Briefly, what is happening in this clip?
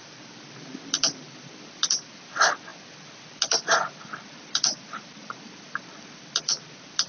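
Computer mouse clicking.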